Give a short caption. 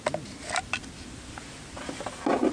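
Light clicks and taps of a sheath knife being handled.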